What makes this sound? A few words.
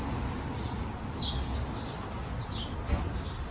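animal chirp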